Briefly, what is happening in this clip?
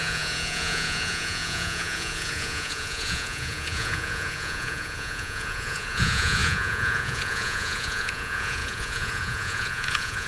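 Rushing whitewater of a flooded river heard from a kayak running the rapids: a steady rush.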